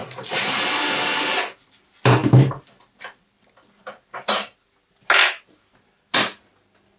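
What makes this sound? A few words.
cordless drill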